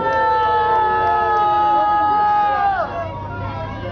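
A person's long drawn-out shout, held on one high pitch for about three seconds and dropping off at the end, over crowd chatter.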